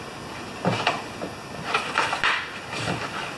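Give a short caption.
Hands working on a lawn mower engine under its lifted plastic shroud: scattered clicks, knocks and light rattles of plastic and metal parts.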